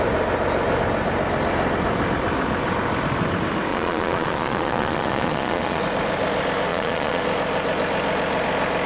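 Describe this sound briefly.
Engine of a trailer-mounted Thompson pump running steadily as it drives the pump. Its tone changes abruptly a few times.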